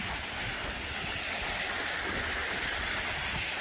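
Small surf washing up a sandy beach, a broad wash that swells in the middle, with wind rumbling on the microphone.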